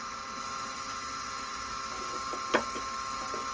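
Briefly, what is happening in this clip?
Nova wood lathe starting up and running with a steady motor whine.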